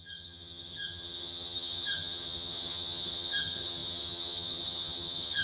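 Insects trilling steadily at a high pitch, fading in just after the start, with a short chirp from another animal five times at uneven intervals.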